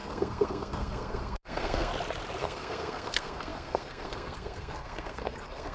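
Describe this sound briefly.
Water gurgling and lapping against the hull of a fishing kayak under way.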